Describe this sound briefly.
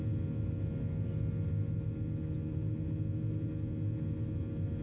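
Airliner's jet engines heard inside the passenger cabin during the climb after takeoff: a loud, steady rumble with several steady tones on top.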